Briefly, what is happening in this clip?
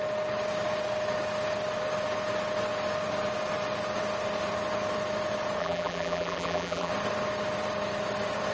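Fire engine's engine and water pump running steadily, a constant whine over a rushing hiss of water jets.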